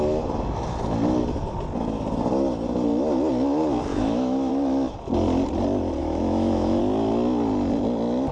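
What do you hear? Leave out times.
Dirt bike engine heard from on board, revving up and dropping back again and again as the throttle is worked and gears change, with the clatter of the bike over rough ground.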